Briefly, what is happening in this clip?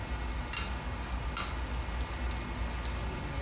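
A metal ladle clinking and scraping against a wok of coconut-milk stew a few times as a portion is scooped out, over a steady low hum.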